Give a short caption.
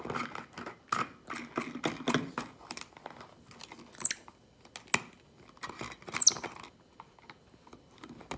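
Capuchin monkey handling a bottle and working its screw cap with hands and teeth: irregular bursts of clicks, scrapes and crinkling, broken by short pauses, with brief high squeaks now and then.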